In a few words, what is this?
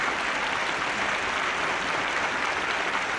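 audience applause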